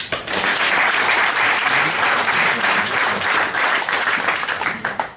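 Audience applauding, starting right away and dying out after about five seconds.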